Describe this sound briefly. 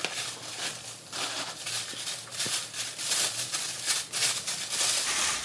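Tissue paper and plastic bag packaging crinkling and rustling as it is handled, wrapped and unwrapped, with many sharp crackles.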